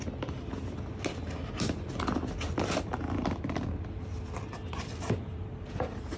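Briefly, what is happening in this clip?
A cardboard box being unpacked by hand: flaps and lid opening, a paper manual and a card rustling and crinkling.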